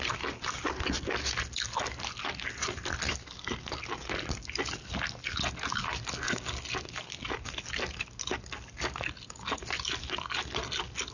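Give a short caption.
Close-miked wet chewing, biting and lip-smacking of a person eating giant Yesso scallop meat, the small mouth clicks coming thick and continuous.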